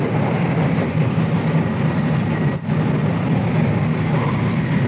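JR Special Rapid Service electric train running, heard from inside the carriage: a steady low rumble of the moving train, with a short break about two and a half seconds in.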